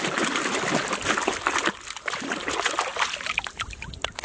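A hand swishing small plastic toys through pond water: rapid splashing and sloshing that eases about two seconds in, then lighter, scattered splashes.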